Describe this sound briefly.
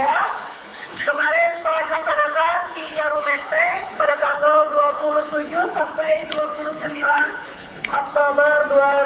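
A woman speaking into a handheld microphone, over background chatter.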